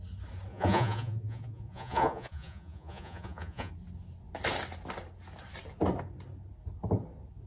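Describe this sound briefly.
Exercise books and a pencil case handled on a desk: a series of separate thumps and paper rustles as notebooks are picked up, flipped through and put down.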